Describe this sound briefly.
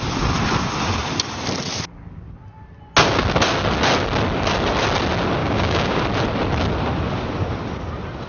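Building implosion by explosive demolition.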